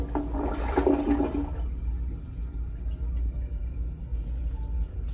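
Kohler Cimarron toilet with a Highline Pressure Lite pressure-assisted tank flushing a bowl full of toilet paper. A loud rush of water ends about one and a half seconds in, then quieter running water as the bowl refills.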